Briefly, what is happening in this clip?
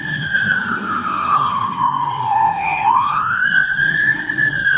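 Emergency vehicle sirens wailing.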